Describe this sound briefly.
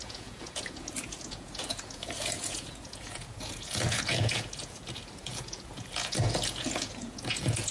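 Knife and fork carving a roast chicken on a plastic cutting board: meat and skin pulled and torn from the carcass, with irregular sharp clicks and scrapes of the utensils.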